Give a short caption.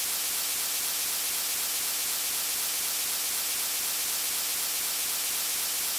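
Steady harsh static with a fast, even repetition: the computer's sound output stuck looping a tiny fragment of audio after a Windows blue-screen crash.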